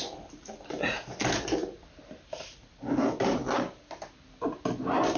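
Small knife cutting and scraping through the adhesive tape sealing a cardboard gift box while the box is handled: a few short scrapes and rustles with pauses between.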